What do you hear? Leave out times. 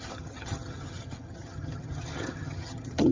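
Footsteps crunching through dry leaf litter, with faint crackles and ticks.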